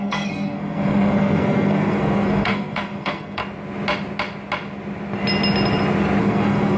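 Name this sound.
hammer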